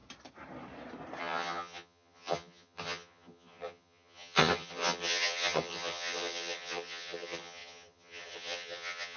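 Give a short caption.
Plastic bags and packaging crinkling and rustling as hands rummage through a plastic storage bin for a disposable piping bag. The rustling comes on and off.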